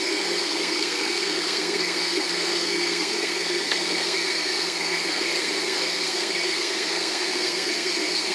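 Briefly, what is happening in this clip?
Electric stand mixer running steadily on speed 1, its dough hook working flour and water into bread dough.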